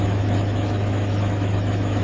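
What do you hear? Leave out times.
Motorboat engine running steadily at towing speed, a constant low drone, under an even rush of water and wind.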